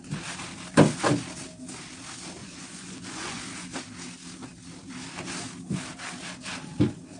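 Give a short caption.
Cloth rubbing over a wooden door as it is wiped down, with a few soft knocks against the wood.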